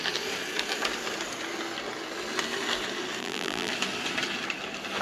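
Hornby OO-gauge model train running on the layout: the locomotive's small electric motor whirring steadily, with light clicks of the wheels over the track, from a locomotive that has been running poorly.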